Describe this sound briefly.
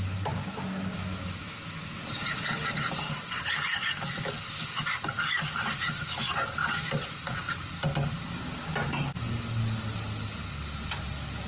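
Curry frying and sizzling in a hot pan while a utensil stirs it, scraping and tapping against the pan many times.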